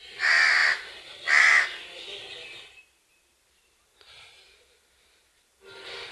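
A crow cawing: two loud caws about a second apart, then two fainter calls in the second half.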